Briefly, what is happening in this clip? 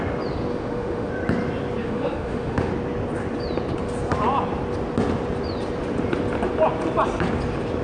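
A basketball bouncing and being dribbled on an outdoor court, with irregular sharp thuds.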